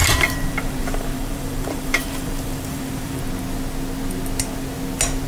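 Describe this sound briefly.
Small clicks and taps from handling parts at a soldering workbench, over a steady low hum.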